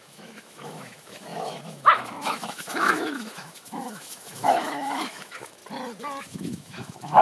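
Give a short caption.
Shetland sheepdogs playing as a pack, with scattered yips and grumbling calls.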